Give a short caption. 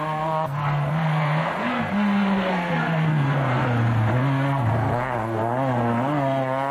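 Small hatchback rally cars on a tarmac stage, engines revving hard and falling back through gear changes as they pass one after another.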